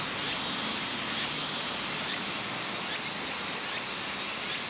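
Chorus of singing insects: a steady high-pitched drone that holds at one level throughout, stopping abruptly near the end.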